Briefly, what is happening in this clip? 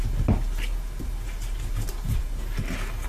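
Scattered rustles and light knocks of exhaust heat wrap being wound by hand around a pipe held in a bench vise.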